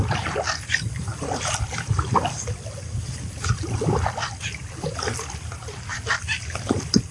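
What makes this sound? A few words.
kayak paddle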